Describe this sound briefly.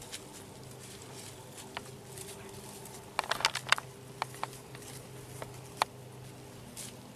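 Whitetail buck's hooves stepping through dry leaves and grass: scattered crackles and rustles.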